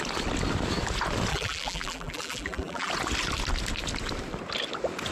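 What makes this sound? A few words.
water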